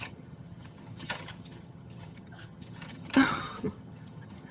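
French bulldog puppy pawing and jumping against the gate of its pen, rattling it with light clicks and jingles. About three and a half seconds in comes a short, falling whimper, then a lower second one, as it begs to be let out.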